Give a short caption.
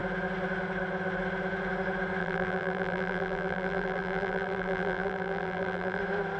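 Electric motors and propellers of a multirotor drone, heard from the camera it carries: a steady, loud whine made of several tones.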